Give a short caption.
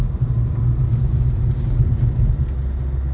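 Steady low rumble of a car's engine and tyres heard from inside the cabin while it drives along a road.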